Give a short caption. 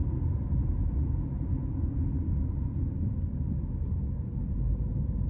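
Car driving on city roads.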